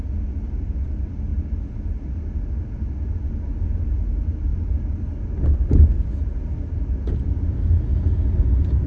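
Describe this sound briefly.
Car cabin noise at highway speed: a steady low rumble of tyres and engine.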